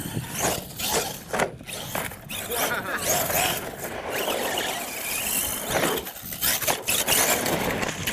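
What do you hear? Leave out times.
Radio-controlled monster truck's electric motors whining, the pitch rising and falling as the throttle is worked, with tyres scrabbling over dirt.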